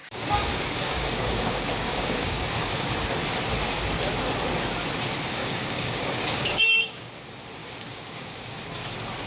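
Heavy rain pouring down on a street: a loud, steady noise. About six and a half seconds in, a vehicle horn gives a short toot, and after it the rain sounds quieter.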